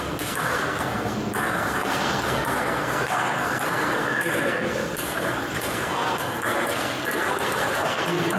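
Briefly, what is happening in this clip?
Table tennis balls repeatedly clicking off paddles and the table tops, short sharp hits at an irregular pace, with voices in the hall.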